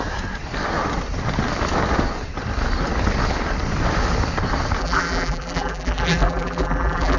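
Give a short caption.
Mountain bike ridden fast down a rough trail: continuous tyre noise and wind rushing over the microphone, with frequent clattering knocks from the bike over bumps.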